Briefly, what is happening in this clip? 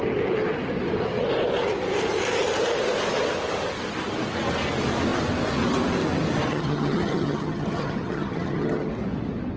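Jet engine noise of two fighter jets flying overhead.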